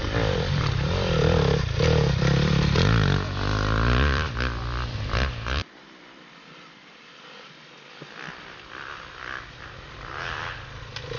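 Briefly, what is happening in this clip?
Enduro motorcycle engines running as riders pass on the course.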